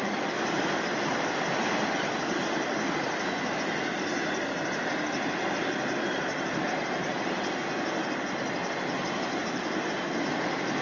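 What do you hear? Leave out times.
Enclosed autorack cars of an FEC freight train rolling steadily past: continuous, even noise of steel wheels on rail.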